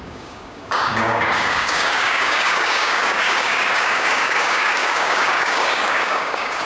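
Audience applauding, breaking out suddenly about a second in as a dense, steady clapping and dying away near the end.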